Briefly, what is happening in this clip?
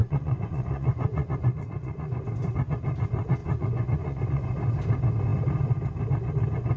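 Amal gas burner firing a gas forge, a steady low rumble with a rapid flutter. The burner is turned down, fed just enough gas to keep it going and hold the forge near 940 °C.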